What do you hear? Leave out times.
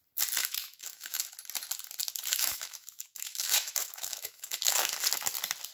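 A Skybox Metal Universe Avengers trading-card pack being torn open.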